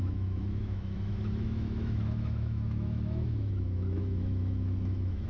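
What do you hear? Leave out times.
Side-by-side UTV engine running under varying throttle.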